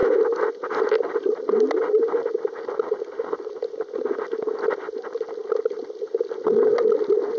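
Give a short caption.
Muffled underwater water noise: uneven gurgling and sloshing with many scattered sharp clicks, and a few short falling gurgles.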